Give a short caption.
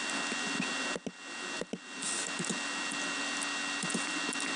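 Scattered clicks and taps of a computer keyboard and mouse, irregular and spaced out, over a steady electrical hum and hiss.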